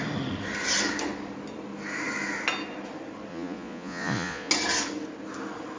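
Metal spoon scraping and clinking against a metal kadhai as cooked radish sabzi is scooped out onto a plate: several short scrapes, with a sharp knock about three-quarters through.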